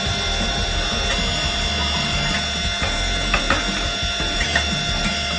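Electric hydraulic power pack running: a steady motor and pump hum with a constant whine. A couple of sharp metallic clicks come midway as a steel bar is set in place across the press rig.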